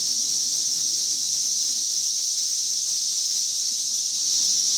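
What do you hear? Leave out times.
Massed chorus of 13-year periodical cicadas, a steady high-pitched drone, really loud, with no breaks.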